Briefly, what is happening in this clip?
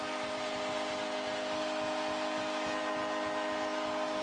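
Arena goal horn sounding in one long steady blast.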